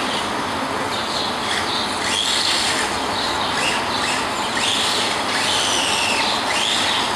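Small electric motor of an RC drift car whining, rising and falling in pitch several times as the car speeds up and slows.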